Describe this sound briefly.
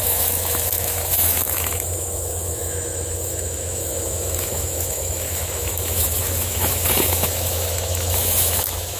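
Footsteps crunching through freshly mowed dry grass and tangled vines, with scattered crackles of stems breaking underfoot over a steady low hum.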